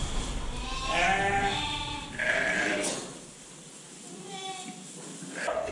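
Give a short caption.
A flock of sheep and lambs bleating, many calls, some overlapping, with a low rumble underneath at times.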